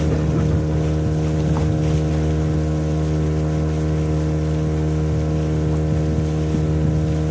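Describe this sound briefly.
Small motorboat's engine running steadily at cruising speed, a constant hum that holds one pitch.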